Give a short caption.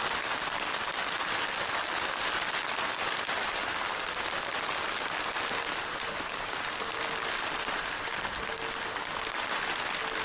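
Heavy rain falling steadily.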